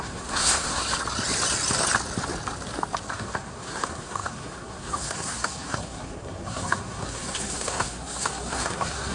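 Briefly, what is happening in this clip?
Footsteps crunching and rustling through dry grass and fallen leaves, with an electric RC truck on 3D-printed tyres driving over the lawn.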